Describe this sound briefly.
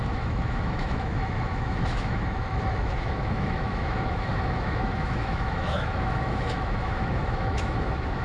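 Steady wind and road noise of a bicycle ride on a GoPro.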